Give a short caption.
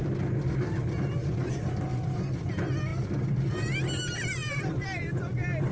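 California Screamin' steel roller coaster train running along its track with a steady low rumble, while a frightened child cries out over it.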